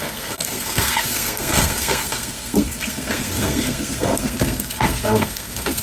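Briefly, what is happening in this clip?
Stir-frying rice with diced turkey sausage and onion in a nonstick skillet: hot fat sizzling under the spatula's irregular scrapes and knocks on the pan as the rice is tipped in and tossed. The sharpest knock comes late on.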